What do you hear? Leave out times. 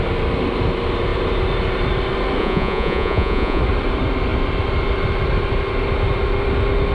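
Yamaha Tracer 900 GT's inline three-cylinder engine at a steady road cruise through a Yoshimura R-77S exhaust, its note slowly rising in pitch as the bike gathers speed. Heavy wind rushes over the microphone.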